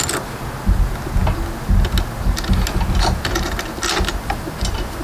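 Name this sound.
mallet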